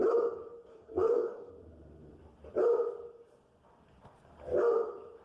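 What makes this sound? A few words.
dog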